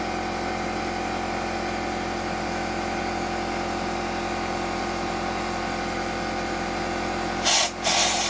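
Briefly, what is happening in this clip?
Porter-Cable pancake air compressor running steadily while an air blowgun blows dust out of drilled holes in concrete.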